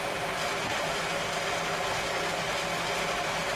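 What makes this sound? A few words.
filter housing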